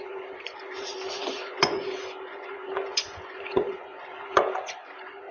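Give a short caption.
Close-miked eating of spicy Maggi instant noodles: slurping and chewing, with a metal fork clicking against glass bowls many times, over a steady hum.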